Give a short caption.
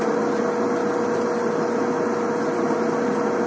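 Steady background hiss with a faint constant hum.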